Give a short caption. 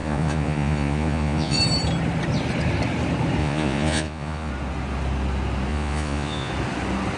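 A motor vehicle engine running steadily in the background.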